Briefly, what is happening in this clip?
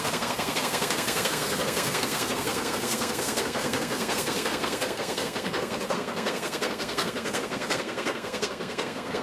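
Stanier 8F 2-8-0 steam locomotive working hard up a steep climb with a heavy passenger train: a steady pounding exhaust and the clatter of the coaches' wheels rolling past.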